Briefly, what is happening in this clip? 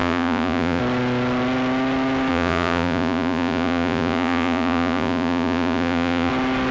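Electric motor and propeller of a TW-747 RC model Cessna running in flight, heard from the onboard camera: a loud, steady buzzing drone over wind hiss, its pitch rising and falling slightly with the throttle.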